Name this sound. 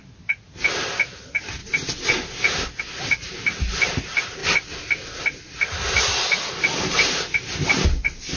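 turn signal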